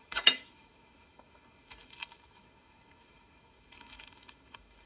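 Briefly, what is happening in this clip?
A metal fork clinking on a ceramic plate and scraping through fried fish.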